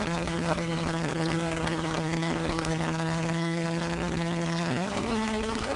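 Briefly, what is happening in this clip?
An engine running with a humming tone over a steady rushing noise.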